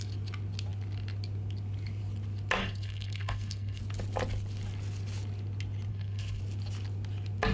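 Plastic packaging crinkling and a few light clicks as a bundle of charging cables with alligator clips and plugs is handled. A louder clatter comes about seven and a half seconds in as the bundle is set down on the bubble-wrapped panel. A steady low hum runs underneath.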